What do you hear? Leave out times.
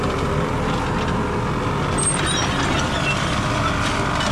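Tractor engine running steadily under the planter, a constant low rumble.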